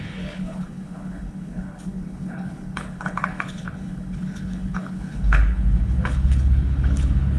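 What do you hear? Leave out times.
Scattered light metallic clicks and clinks of hand tools and parts being handled on a Ducati 1198 engine during timing-belt fitting.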